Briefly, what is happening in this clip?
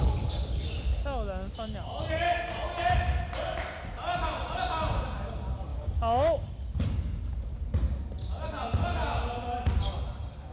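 A basketball bouncing on the hardwood court of a large, echoing indoor sports hall during live play, with players calling out to each other over it.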